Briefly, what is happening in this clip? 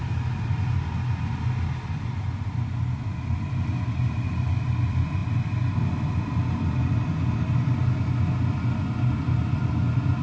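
Batter-coated sulphur shelf mushroom pieces deep-frying in hot sunflower oil.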